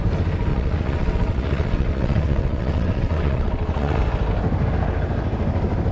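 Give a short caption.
Boat motor running steadily as the wooden boat moves under way, with water rushing and splashing against the hull.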